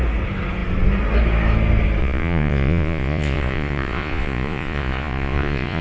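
A large vehicle's steady low rumble, with a held engine or motor hum that shifts slightly in pitch.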